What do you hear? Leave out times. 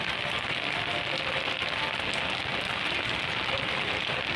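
Steady rain falling on garden foliage: an even hiss made of many small drop ticks, with no let-up.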